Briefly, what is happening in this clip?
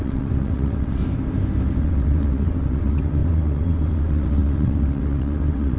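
Wind buffeting the camera microphone: a steady low rumble, with a few faint clicks.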